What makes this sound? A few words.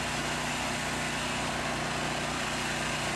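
drain jetter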